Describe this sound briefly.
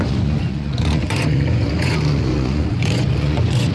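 A procession of large cruiser and touring motorcycles riding slowly past, their engines rumbling together.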